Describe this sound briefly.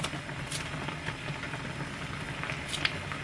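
Tteokbokki of rice cakes in soy broth and chili sauce sizzling and bubbling in a frying pan.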